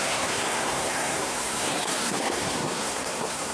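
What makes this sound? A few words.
ocean waves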